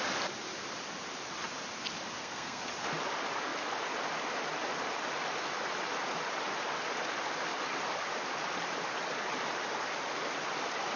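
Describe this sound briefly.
Rushing water of a shallow, rocky woodland stream: a steady hiss that drops and rises in level abruptly a few times.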